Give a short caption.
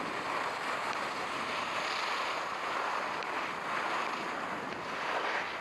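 Skis sliding and scraping over packed snow during a downhill run, the hiss swelling and easing with the turns, with wind on the microphone and a few sharp clicks.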